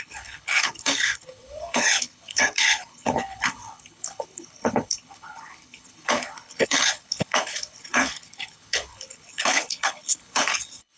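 Steel spatula tapping and scraping against a non-stick frying pan as mughlai parathas frying in oil are turned. It makes a string of short, sharp clicks at uneven intervals, a dozen or so in all.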